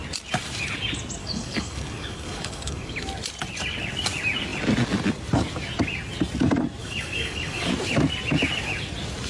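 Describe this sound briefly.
Small birds chirping and twittering in the background.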